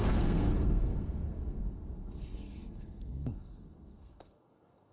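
A sudden loud whoosh with a deep rumble underneath, fading away over about five seconds.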